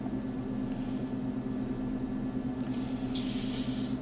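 Steady low hum of background machine or room noise, made of several even low tones, with a faint hiss near the end.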